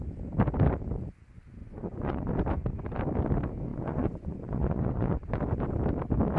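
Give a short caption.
Strong gusty wind buffeting the phone's microphone, rumbling in uneven gusts.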